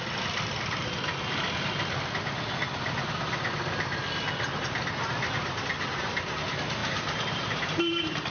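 Street traffic: motor vehicle engines running steadily, with a brief horn toot near the end.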